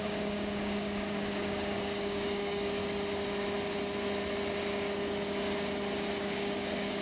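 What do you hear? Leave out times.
CAT 336D2 crawler excavator's diesel engine and hydraulics running steadily as it tracks slowly. The hum holds an even pitch throughout.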